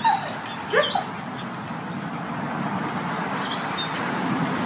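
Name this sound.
dog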